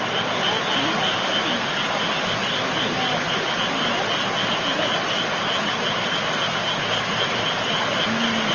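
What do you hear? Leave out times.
Frogs calling over the steady flow of a small stream: a few short low croaks now and then, and a high, rapidly pulsing trill throughout.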